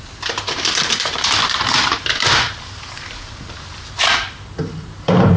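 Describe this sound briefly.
Handling noises.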